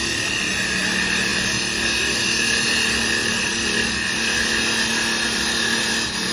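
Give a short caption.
Automatic CNC wood lathe with a sanding unit running: steady motor whine over the hiss of the spinning flap sanding wheel working a turned wooden rod.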